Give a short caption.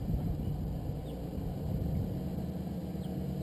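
Pickup truck engine running at low revs while it slowly backs a loaded car trailer.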